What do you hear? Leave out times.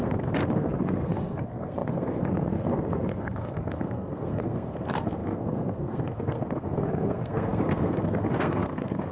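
Steady wind buffeting the microphone of a camera on a moving bicycle, with occasional short sharp knocks.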